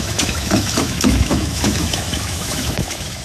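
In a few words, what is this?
footsteps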